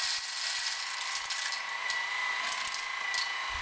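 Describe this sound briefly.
Cordless Swivel Sweeper electric sweeper, with a 7.2-volt rechargeable battery, running with a steady high motor whine while its brushes pick up dry food bits from a tile floor.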